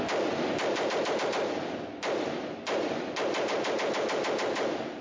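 PSA JAKL rifle fired in rapid strings of shots, several a second, with short breaks about two and three seconds in, ringing in the hall. The firing stops about five seconds in.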